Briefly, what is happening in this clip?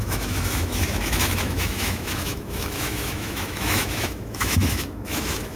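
Crumpled paper packing rustling and crinkling as a hand rummages through it inside a cardboard box.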